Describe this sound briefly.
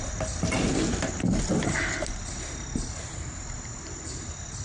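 Insects chirring steadily in a thin high band outdoors.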